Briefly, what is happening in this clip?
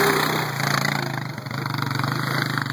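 ATV (quad bike) engine revving as it carries two riders through mud, its pitch rising and falling a few times.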